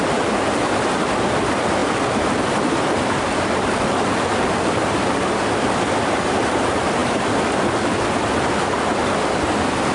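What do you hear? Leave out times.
Rushing stream water pouring over rocks into a pool: a loud, steady hiss of moving water with no pitch.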